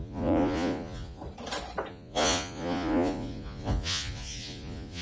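Kitchen dishes and utensils clattering and clinking as they are handled, in a series of short knocks with the loudest clatter about halfway through.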